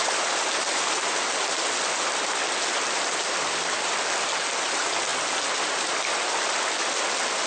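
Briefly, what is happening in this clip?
Recorded rain ambience: steady rainfall, an even hiss with small drop ticks scattered through it.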